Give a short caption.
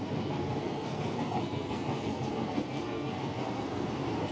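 Cabin noise of an MTR Metro-Cammell electric train running at speed: a steady rumble of wheels on the rails, with faint clicks.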